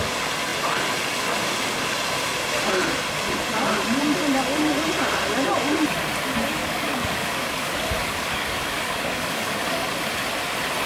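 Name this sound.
fountain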